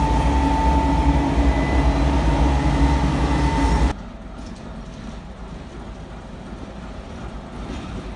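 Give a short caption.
Twin-section mainline diesel locomotive, which the spotter takes for a 2TE10, approaching and passing. Its diesel engines drone with several steady tones that grow louder to a peak.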